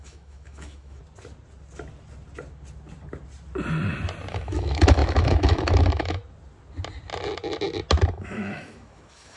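Hand tools working a tight T10 Torx screw out of the butterfly plate of a seized 2003 Harley-Davidson V-Rod throttle body: bursts of scraping and rattling about four seconds in and again around seven to eight seconds, with a sharp click near eight seconds.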